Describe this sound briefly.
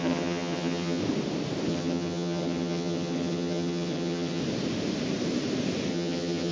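Ocean surf breaking on a sandy beach.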